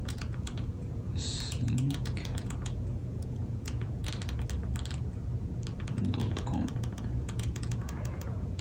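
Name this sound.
remote control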